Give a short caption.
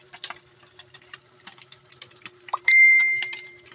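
Oarfish pieces frying in oil in a nonstick pan, crackling with irregular pops over a low steady hum.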